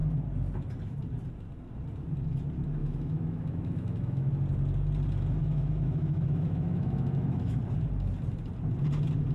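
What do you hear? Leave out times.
A small city bus heard from inside the cabin while under way: its engine and road rumble are steady and low, and the engine note swells and eases with the bus's speed, dipping briefly a few times.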